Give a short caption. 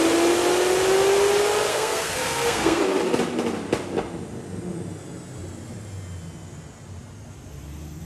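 Supercharged LS9 V8 of a C6 Corvette ZR1 at full throttle in a dyno pull.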